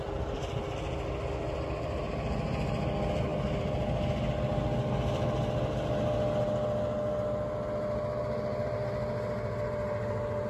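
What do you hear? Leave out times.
A freight train led by several vintage diesel-electric locomotives approaches and passes, its engines getting steadily louder as the lead units draw near. It is a deep rumble with a steady engine note.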